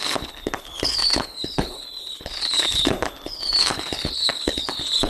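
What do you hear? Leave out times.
Category 2 consumer fireworks firing shot after shot in quick succession, a rapid series of sharp bangs.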